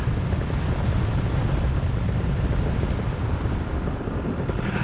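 Paramotor in low flight: wind rushing over the microphone, with the low rumble of its Vittorazi Moster two-stroke engine running underneath.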